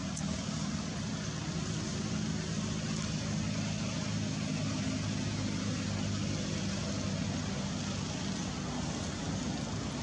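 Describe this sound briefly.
Steady low rumbling background noise that slowly grows louder.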